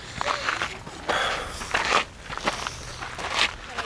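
Footsteps on a loose path of volcanic gravel, a run of irregular crunching steps.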